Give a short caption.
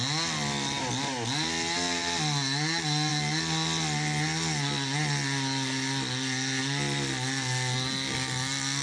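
Chainsaw running at high speed and cutting into a tree trunk at its base, its pitch dipping briefly several times as the chain bites into the wood.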